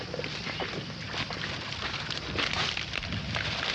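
Dry reeds and marsh grass rustling and crackling in quick irregular bursts as someone pushes through them on foot.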